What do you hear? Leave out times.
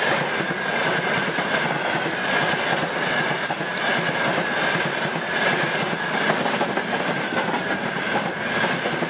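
Loaded and empty open-top gondola wagons of a long freight train rolling past at speed, wheels clattering steadily over the rail joints, with a steady high-pitched ring over the rumble.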